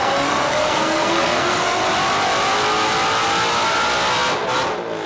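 Supercharged 5.2-litre Predator V8 in a Mustang making a full-throttle pull on a chassis dyno, its pitch climbing steadily as the revs build. About three-quarters of the way through, the throttle closes and the revs fall away.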